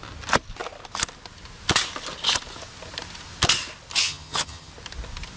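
Nerf Mega Tri-Break foam-dart blaster being primed and fired: a string of sharp plastic clacks and pops, about eight loud ones spaced half a second to a second apart, over a low outdoor rumble.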